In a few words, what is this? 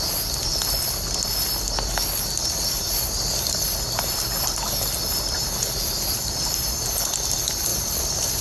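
frog chorus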